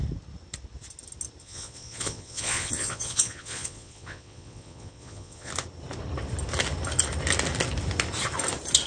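Dogs ripping up and chewing lawn grass: faint tearing and crackling of grass blades and roots, with scattered clicks and light jingling of collar tags.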